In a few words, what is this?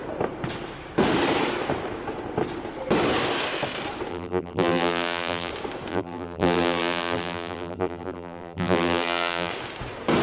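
fireworks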